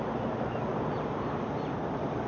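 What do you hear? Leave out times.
Steady outdoor background noise with a low, even hum underneath.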